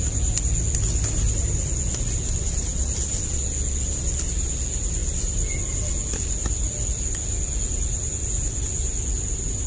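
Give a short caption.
Steady high-pitched chirring of insects over a low rumble, with a few faint clicks from hands setting a steel spring rat trap in the grass.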